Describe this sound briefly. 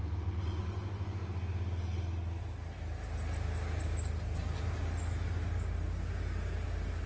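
Heavy tanker trucks' diesel engines running hard on a steep climb.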